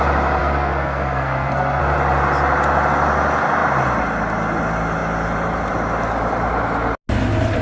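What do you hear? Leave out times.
Double-decker bus diesel engines.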